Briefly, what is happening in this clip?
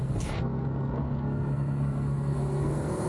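BMW R1200GS boxer-twin engine running under way, its note rising and falling several times with throttle and gear changes, over steady wind noise.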